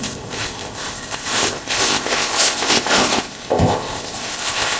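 Rustling and crinkling of a blue disposable drape as it is unfolded and laid over a patient's chest, in several irregular bursts. The loudest rustle comes a little after three seconds in.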